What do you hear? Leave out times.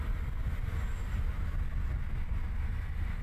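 Inside a moving bus: steady low engine and road rumble, with tyres running on a wet road.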